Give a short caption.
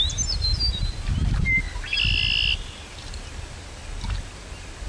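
Birds calling: a few short, clear notes and quick chirps scattered through.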